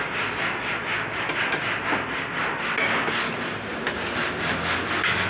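Hand ratchet wrench clicking in a quick, even rhythm as the bolts holding the cooling fan of a Honda Vezel hybrid battery pack are undone, with two sharper knocks about two and a half and five seconds in.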